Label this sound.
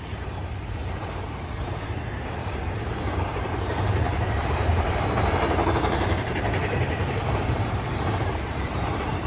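freight train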